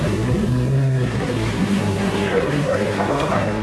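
Toyota Corolla WRC's turbocharged four-cylinder engine running at low revs as the car rolls slowly, the revs swelling briefly in the first second, with voices over it.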